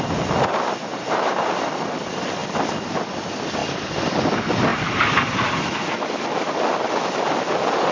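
CAC Sabre jet's Rolls-Royce Avon turbojet running as the jet flies overhead, a steady, broad rush of jet noise. Wind buffets the microphone at the start.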